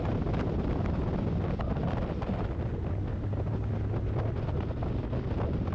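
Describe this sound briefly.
Heavy wind buffeting on the microphone of a fast-running bass boat, with water rushing along the hull and its Evinrude E-TEC 250 outboard under it, as the boat slows from about 60 to under 40 mph.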